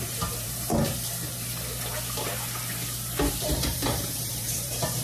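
Steady rushing kitchen noise with a constant low hum, broken by two short sharp knocks: one about a second in, the other about three and a half seconds in.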